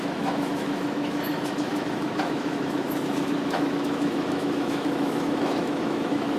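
Steady rushing noise with a constant low hum and scattered faint creaks and clicks, from a rail depot's overhead wire gantries and parked trains shaking in a strong earthquake.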